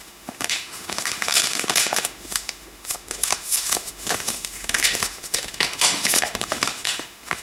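Thin folded paper leaflet crinkling and rustling as it is unfolded by hand, in quick crackly bursts that stop near the end.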